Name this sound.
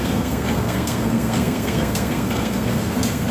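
oil expeller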